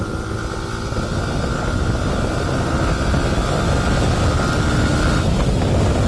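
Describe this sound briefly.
Yamaha R15 V4 M's 155 cc single-cylinder engine climbing in revs as the bike accelerates.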